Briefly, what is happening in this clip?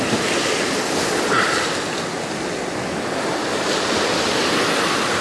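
Ocean swell washing and surging around a coastal rock shelf: a steady hiss of surf.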